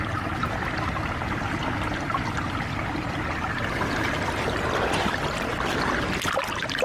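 Shallow stream water trickling steadily. From about six seconds in come irregular splashes and sloshing as a muddy plastic toy is swished through the water to wash it clean.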